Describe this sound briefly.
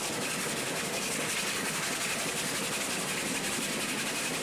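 Steam-hauled train running steadily, heard from an open carriage just behind the locomotive: a constant noise of wheels on rail and the carriage moving along.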